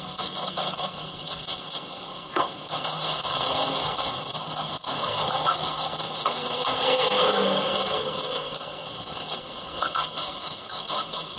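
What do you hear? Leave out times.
Hand scraping and rubbing on metal parts in short, irregular strokes, with a few sharp clicks as tools or parts knock together.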